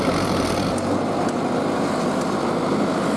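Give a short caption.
1976 John Deere 450-C crawler bulldozer's diesel engine running steadily as the machine works, pushing rock and earth along the road. The sound shifts abruptly in level and tone several times.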